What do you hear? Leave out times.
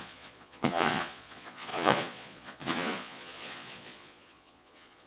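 Small plastic dustpan scooping dirty wood-shaving bedding off a cage floor and tipping it into a garbage bag.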